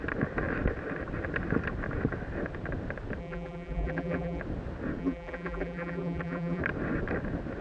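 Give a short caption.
Sliding down a slope through powder and chopped snow: a steady scraping hiss of snow under the rider, with scattered clicks and knocks and some wind on the microphone.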